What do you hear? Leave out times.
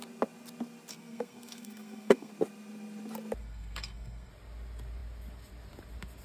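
Thin clear plastic bag crinkling and crackling as hands handle it around a stack of paper memo pads.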